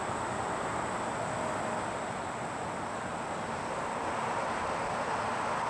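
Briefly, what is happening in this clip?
Steady outdoor background rush, like distant traffic or wind.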